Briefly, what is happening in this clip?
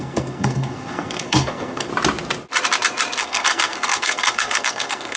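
FII 3x3 speed cube, lubricated with shock oil, turned rapidly one-handed: a fast, dense run of plastic clicks and clacks from the layers during a solve.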